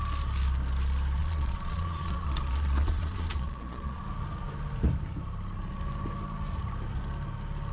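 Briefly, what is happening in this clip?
Boat engine running steadily, a low rumble with a steady whine over it and a hiss of wind and water.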